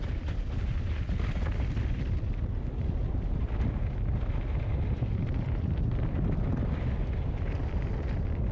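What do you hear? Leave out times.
Steady, loud rumble of wind buffeting the microphone and mountain-bike tyres running over a dirt singletrack descent, with the bike rattling over the bumps.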